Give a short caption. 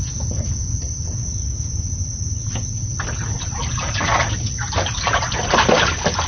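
Water splashing and sloshing in a plastic wading pool as an American mink swims, dives and climbs over the rim, in several short bouts. Insects trill steadily in the background throughout.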